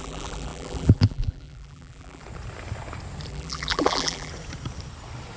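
Creek water flowing and sloshing around a wading angler, with a couple of dull handling knocks about a second in.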